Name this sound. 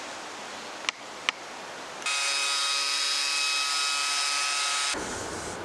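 sandpaper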